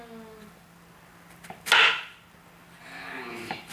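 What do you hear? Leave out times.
Meat cleaver chopping peeled green plantain into thick rounds on a wooden cutting board.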